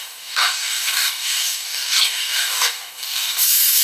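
A detangling brush drawn through a wet kinky curly human-hair wig, making soft rubbing, rasping strokes. There is a single sharp click about half a second in and a short burst of hiss near the end.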